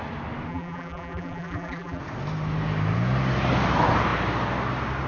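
Street traffic: a motor vehicle drives past close by, its engine tone showing low and shifting pitch as the noise swells to its loudest about four seconds in and then fades, over steady road noise.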